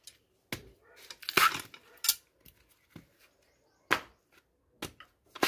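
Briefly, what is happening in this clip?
Dry coconut husk being torn apart by hand: the coir fibres rip in short, irregular rasps with brief pauses between pulls.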